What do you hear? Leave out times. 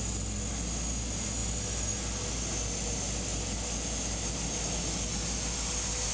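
Seaplane propeller engine noise heard from inside the cabin while on the water just after landing: a steady drone under a high whine that drifts slowly lower, the overall level easing off gradually.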